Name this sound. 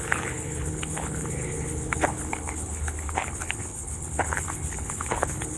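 footsteps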